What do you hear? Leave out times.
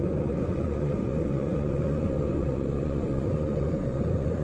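Jet airliner cabin noise in flight, heard from a window seat: a steady, loud rumble of the engines and the airflow past the fuselage, with a fainter hiss above it.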